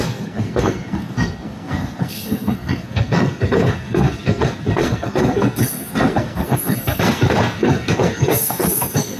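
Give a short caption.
Bilevel commuter coaches of an NJ Transit push-pull train rolling past, their wheels clacking rapidly over the rail joints.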